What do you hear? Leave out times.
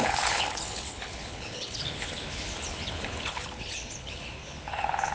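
Birds chirping and calling over the steady rush of a small flowing stream.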